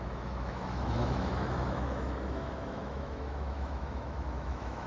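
Road traffic on a city street: a steady noise of car engines and tyres that swells about a second in as a vehicle passes.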